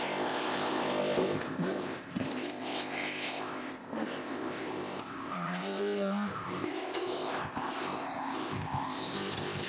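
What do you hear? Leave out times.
Drift cars' engines revving hard.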